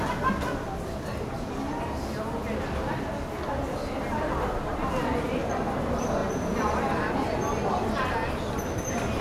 Main Station, Aarau, Schweiz - Sounds of Tickets
Commuters check their tickets while hurrying to the local trains